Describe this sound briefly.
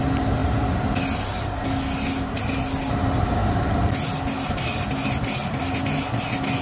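Clear coat being sprayed onto a headlight lens.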